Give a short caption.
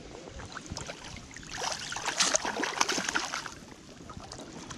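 Hooked fish thrashing and splashing in shallow river water as it is played in and netted, with water sloshing and scattered sharp clicks.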